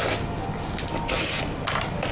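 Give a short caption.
A person eating close to the microphone: crisp crunching bites and chewing, scattered throughout.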